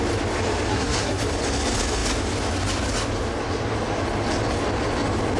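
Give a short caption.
Satra III tram running along the track: a steady low rumble with irregular clicks of the wheels passing over rail joints.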